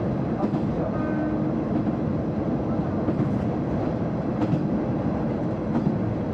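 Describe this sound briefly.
Kanto Railway KiHa 350 diesel railcar running at speed, heard from inside its cab: a steady mix of engine and running noise with irregular clicks of the wheels over the track.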